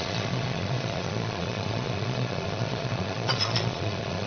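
Steady low mechanical hum under a metal spoon turning cooked macaroni in a pot, with a short metallic clink about three and a half seconds in.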